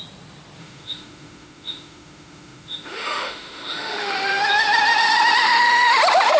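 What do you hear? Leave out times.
Small birds chirping for most of the time.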